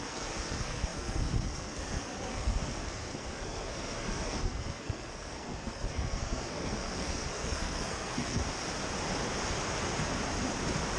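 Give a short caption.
Whitewater rapids rushing steadily around a raft, with wind on the microphone rumbling in irregular low gusts.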